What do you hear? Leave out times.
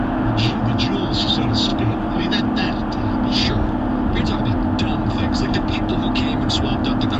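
Steady road and engine noise inside a car cruising on a freeway at about 68 mph, with indistinct voices running through it.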